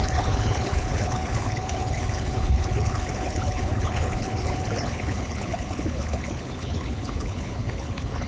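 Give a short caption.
Wind buffeting the microphone in gusts over the sound of small waves lapping.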